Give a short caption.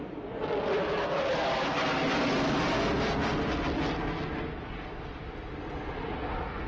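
F-16 fighter jet flying with its afterburner lit.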